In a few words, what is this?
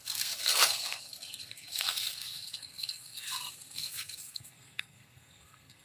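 leaves rustling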